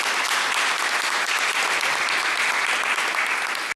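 Audience applauding steadily, a dense patter of many hands clapping that cuts off suddenly just before the end.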